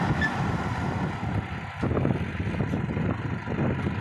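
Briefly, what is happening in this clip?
Sonalika DI tractor's diesel engine running under heavy load, pulling a trolley full of soil over loose dirt.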